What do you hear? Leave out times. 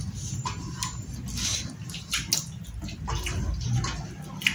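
Fingers wiping the last food off a stainless steel plate and being licked clean: an irregular run of short wet clicks and smacks.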